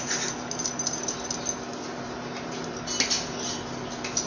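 Induction cooktop running under a pan, a steady low hum with a fan-like hiss, with a few faint clicks and rustles of handling near the stove.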